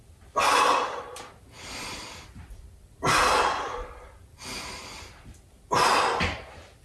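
A man breathing hard from exertion during a core exercise: three forceful exhales about every two and a half seconds, with quieter in-breaths between.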